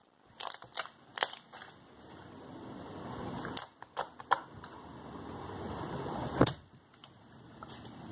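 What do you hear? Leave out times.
Hand-kneaded slime being stretched, folded and pressed, giving many sharp pops and clicking snaps in irregular runs with short pauses between them.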